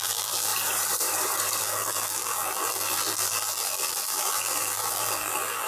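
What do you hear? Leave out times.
Seaweed egg pancake sizzling steadily in oil in a nonstick frying pan, with scattered light clicks as the pieces are turned with chopsticks and a spatula. A steady low hum lies underneath.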